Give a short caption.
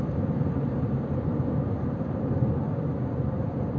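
Car driving along a road: a steady low rumble of engine and tyres.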